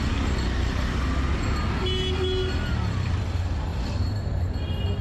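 Busy street traffic: a steady engine rumble, with a vehicle horn giving two short toots about one and a half seconds in and another horn sounding right at the end.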